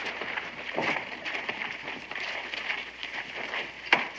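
Shuffling footsteps of a group walking across a dirt yard, a dense patter of scuffs and steps, with a sharp knock about two-thirds of the way through.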